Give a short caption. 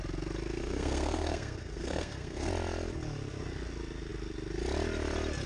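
Pit bike's small single-cylinder engine running and revving up and down as it is ridden over a rough dirt trail, with clattering knocks from the bike over the bumps.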